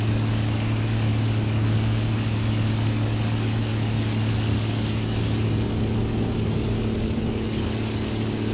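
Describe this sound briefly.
Gleaner R-72 rotary combine running under harvest load, heard from the operator's deck: a loud, steady drone of the engine and threshing machinery with a hiss on top, unchanging throughout.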